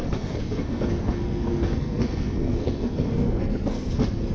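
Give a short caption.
Netravati Express passenger train running on a curve, heard from an open coach doorway: a steady rumble of wheels on rail with clickety-clack over the joints.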